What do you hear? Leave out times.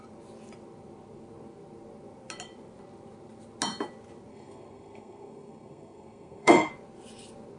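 A metal slotted turner clinking against white ceramic bowls as pancakes are lifted from one bowl to the other.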